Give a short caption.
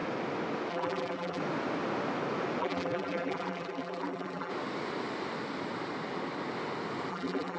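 Ocean surf: a steady, loud rush of breaking waves that eases slightly a few times and builds again.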